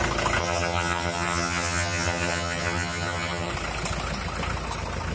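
Swaraj 841 tractor's diesel engine running steadily at low revs.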